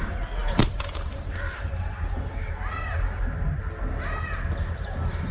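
A slingshot with thin rubber bands fires a steel ball about half a second in: one sharp, loud snap. A bird calls twice, about a second and a half apart, near the middle.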